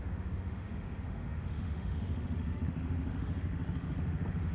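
WAP-4 electric locomotive approaching at low speed with a steady low hum and rumble that grows a little louder.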